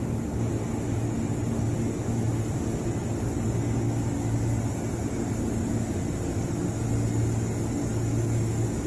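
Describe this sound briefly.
CC206 diesel-electric locomotive idling steadily: a low, even engine hum with a thin high whine over it.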